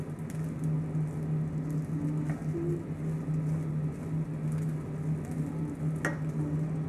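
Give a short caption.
Wooden spatula stirring food in a frying pan.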